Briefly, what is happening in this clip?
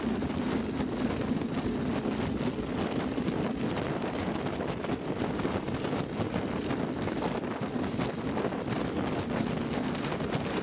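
Steady wind noise buffeting the microphone while riding a mountain bike, mixed with the rumble of the tyres on a gravel dirt track and many small clicks and rattles.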